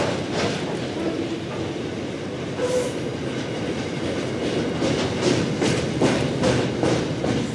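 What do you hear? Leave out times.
Freight train's hopper wagons rolling past at track level.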